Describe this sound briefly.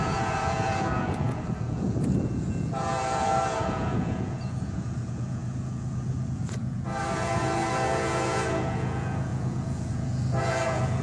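Kansas City Southern freight locomotive blowing its air horn for road crossings: about seven blasts, mostly long with a short one among them, over the steady drone of the diesel engine. The rolling noise of the train builds as it comes up and passes.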